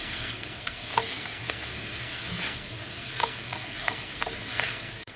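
Grated papaya sizzling in oil in a wok while a wooden spatula stirs it, with scattered light scrapes and taps of the spatula against the pan. The sound cuts off suddenly near the end.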